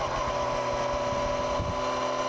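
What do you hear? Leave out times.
Motorcycle engine running at road speed, heard up close beside the rear wheel, with a steady whine whose pitch shifts a few times as the revs change.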